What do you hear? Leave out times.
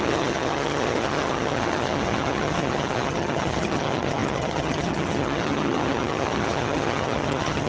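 Riding motorcycle: a steady rush of wind over the microphone.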